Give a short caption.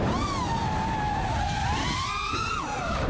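FPV racing quadcopter's brushless motors and propellers whining, the pitch sweeping up and down constantly as the throttle changes through fast turns and flips. A rush of wind on the onboard GoPro's microphone runs underneath.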